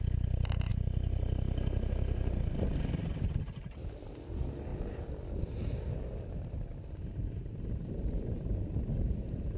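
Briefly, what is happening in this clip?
Powered paraglider engine and propeller running steadily at cruise power, close to the microphone.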